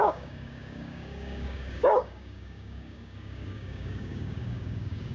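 Four-month-old Rottweiler puppy giving two single sharp guard barks about two seconds apart, over a steady low hum of street traffic.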